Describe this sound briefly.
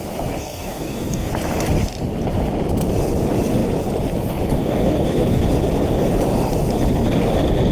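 Wind buffeting the microphone of a bike-mounted action camera, mixed with tyres rolling and rattling over a dirt mountain bike trail during a fast downhill descent.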